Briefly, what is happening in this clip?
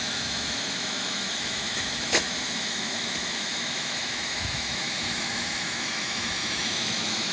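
Hand-held hot-air welding gun blowing steadily as it heat-seals the edge of a single-ply roofing membrane flashing. A few short clicks come through it.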